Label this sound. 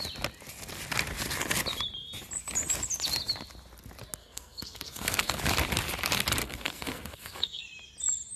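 birds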